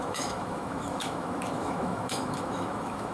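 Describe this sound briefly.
Metal spoon clinking and scraping against a ceramic bowl of curry rice while eating.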